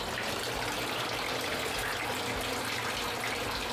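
Thin streams of well water, pumped up from the aquifer, falling from spouts into a stone-lined well basin with a steady splashing trickle.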